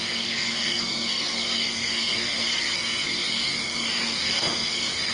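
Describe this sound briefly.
Night chorus of insects and frogs.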